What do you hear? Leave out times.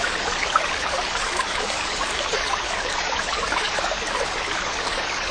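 Large waterfall's water rushing steadily, an even, unbroken noise.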